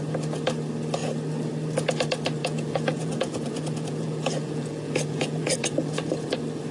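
Chef's knife chopping green pepper on a plastic cutting board: quick, irregular taps of the blade on the board in clusters, over a steady low hum.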